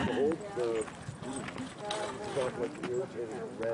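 Indistinct conversation between people in the background, too faint for any words to be made out.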